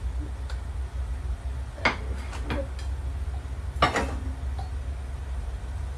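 Clinks of metal cookware on a stove, two sharper ones about one and a half seconds in and about three and a half seconds in with a few lighter taps between, over a steady low hum.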